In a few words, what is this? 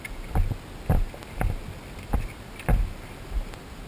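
footsteps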